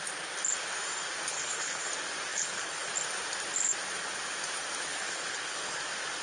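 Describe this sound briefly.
Cedar waxwings calling.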